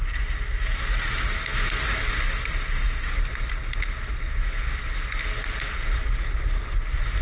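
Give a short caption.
Snowboard sliding down a groomed slope, its base and edges scraping over the snow in a hiss that swells and fades, with wind rumbling on the action camera's microphone.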